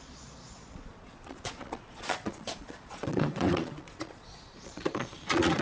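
Green plastic crate being shifted on wet pavement: a run of scrapes and knocks, loudest twice, in the middle and near the end.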